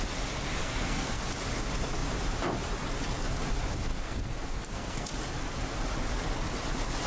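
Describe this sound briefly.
Strong wind and heavy rain close to a tornado: a steady, loud rush of noise with wind buffeting the microphone.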